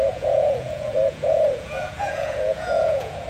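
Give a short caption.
Dove cooing.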